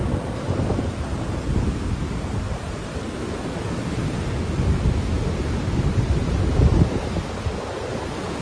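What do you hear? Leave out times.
Floodwater pouring through the open spillway gates of the Lower Manair Dam and churning into the river below: a loud, steady rushing noise with a deep rumble underneath.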